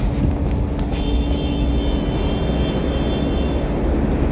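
Steady low rumble of a subway station, with a constant hum and a faint high-pitched whine that comes in about a second in and fades out near the end.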